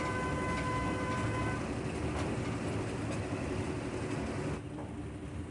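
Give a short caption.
Park toy train running with a steady, loud rumble.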